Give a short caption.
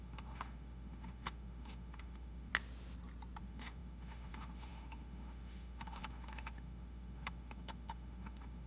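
Scattered clicks and taps of hard plastic as a toy front-loader garbage truck's lift arms are worked by hand, raising and tipping a small toy dumpster.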